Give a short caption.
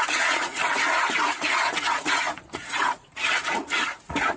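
Goat being hand-milked: streams of milk squirting into a plastic bucket.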